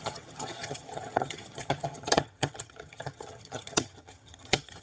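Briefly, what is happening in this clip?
Plastic shrink-wrap being torn and crumpled off a cardboard trading-card box, an uneven run of crackles and crinkles.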